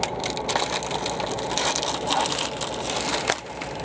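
Vehicle running with a steady low drone and constant rattling and clicking, with a sharper knock about three and a half seconds in, after which the sound drops a little.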